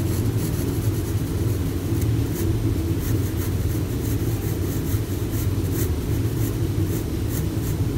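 Staedtler graphite pencil scratching on sketchbook paper in many short, quick shading strokes, with a low steady hum underneath.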